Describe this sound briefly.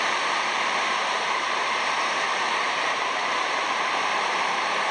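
Steady roar of several 6.5 hp rental karts racing round an indoor track, blended into one even noise with no single kart pass standing out.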